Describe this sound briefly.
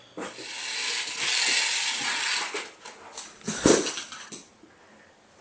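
Kittens playing.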